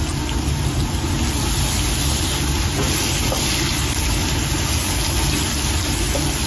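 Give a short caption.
Sliced potatoes and onions frying in oil in a nonstick pan: a steady sizzle.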